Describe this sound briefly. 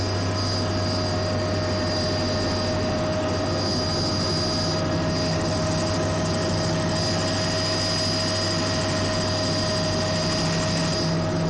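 Helicopter turbine and rotor noise heard from inside the cabin: a loud, steady drone with a constant high turbine whine, running on through lift-off and into flight.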